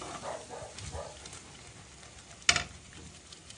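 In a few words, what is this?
frying food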